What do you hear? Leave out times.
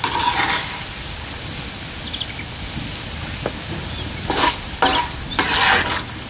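Diced potatoes sizzling in oil in a wide, shallow metal pan.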